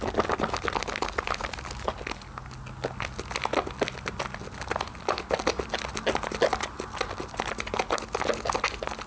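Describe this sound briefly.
Hands squeezing and kneading thick soap lather and a soap bar in a bucket of foam: dense fine crackling in waves that swell with each squeeze and ebb between them.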